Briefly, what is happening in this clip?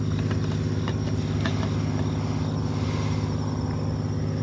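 A steel vacuum thermos being handled: coffee poured into its cup lid, with a few small clicks and clinks of the lid and cup. All of it sits over a steady low mechanical hum that is the loudest sound throughout.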